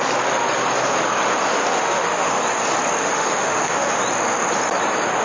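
Insects, likely crickets, trilling outdoors in one steady high-pitched tone over a constant background hiss.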